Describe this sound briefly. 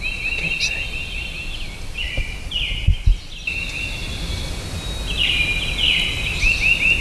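Wild turkey gobbler gobbling again and again.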